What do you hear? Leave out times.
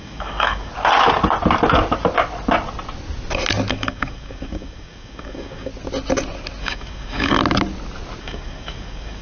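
Hard plastic sewing-machine accessories, including the detachable extension table, being handled and fitted into the machine's carrying case: on-and-off clatter and rustling with several sharp knocks.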